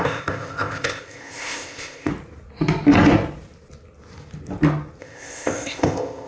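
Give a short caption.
Metal kitchen utensils (a spatula, a chef's knife and a spoon) scraping and knocking against a glass baking dish as a lasagna is cut and a piece is lifted out. The scrapes and knocks are irregular.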